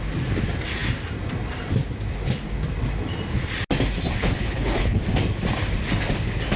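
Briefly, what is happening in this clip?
Goods train wagons passing close alongside, heard from a moving train: a loud steady rumble with the rapid clickety-clack of wheels over rail joints.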